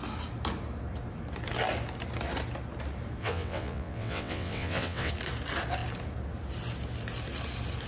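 Cardboard box of panko breadcrumbs being handled and its inner plastic bag crinkled and pulled open, a string of rustles and clicks, the loudest about two seconds in. Near the end the dry crumbs begin pouring from the box into a plastic container.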